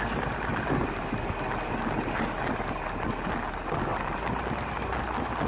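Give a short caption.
Inside a moving bus: a steady rumble of engine and road noise, with wind buffeting the phone's microphone and many small knocks and rattles from the bus.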